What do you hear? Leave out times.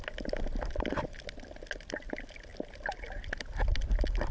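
Seawater sloshing and gurgling.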